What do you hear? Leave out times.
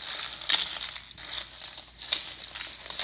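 Metal costume jewelry clinking and jangling as pieces are handled and pushed about on a tabletop.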